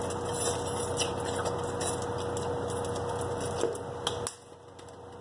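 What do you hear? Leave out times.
Melted butter with minced garlic crackling and sizzling in a steel pot on the stove, a steady fine ticking.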